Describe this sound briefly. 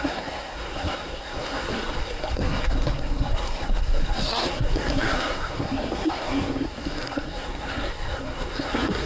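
Water lapping and sloshing against a kayak's hull with wind buffeting the microphone, broken by a few sharp clicks and knocks.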